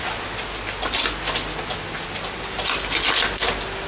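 Pages of a paperback book being handled and turned: a few soft paper rustles, one about a second in and a short cluster around three seconds.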